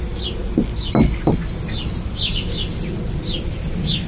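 Small birds chirping over and over in short falling notes, with three short knocks about a second in, the middle one the loudest.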